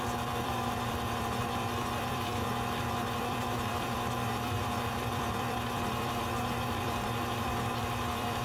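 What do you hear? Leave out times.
Smeg stand mixer motor running steadily with a hum as its flat beater creams butter and sugar in the stainless steel bowl.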